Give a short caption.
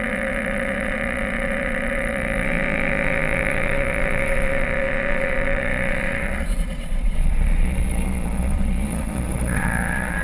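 Off-road buggy engine running steadily, picked up close by the onboard camera.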